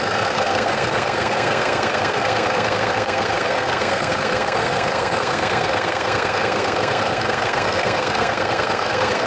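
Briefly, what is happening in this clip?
Sport motorcycle's engine idling steadily while the bike stands still, heard close up from a camera mounted on it.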